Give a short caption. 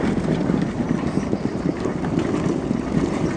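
Hooves of a coldblood trotter striking the track as it trots past pulling a sulky, heard as a run of irregular knocks over a steady noisy rumble.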